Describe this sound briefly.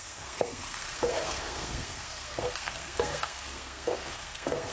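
Stuffed brinjals and masala sizzling in an oiled kadhai while a wooden spatula stirs them.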